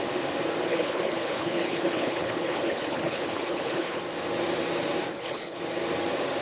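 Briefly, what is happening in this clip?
Milling machine spindle turning a lubricated 9 mm stepped reamer through a freshly pressed-in valve guide in an air-cooled Porsche 911 cylinder head, sizing the guide bore that pressing has squashed. It makes a steady hum with a high-pitched squeal from the cutting reamer.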